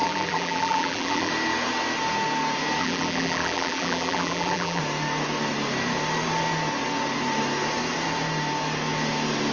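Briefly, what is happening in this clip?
Hoover Model 825 upright vacuum cleaner from about 1936 running steadily on carpet, its motor giving a constant high whine over a loud rushing noise.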